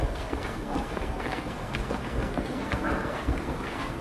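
Footsteps on stone paving, with a click about every half second, along with indistinct voices of people walking nearby.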